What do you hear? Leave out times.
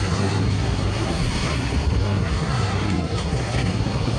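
Outdoor lakeside boardwalk ambience.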